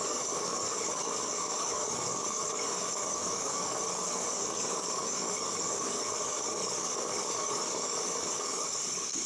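A steady, even hiss that does not change in level throughout.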